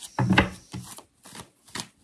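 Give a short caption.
Tarot cards being handled and laid down: an irregular run of soft clicks and slaps of card on card.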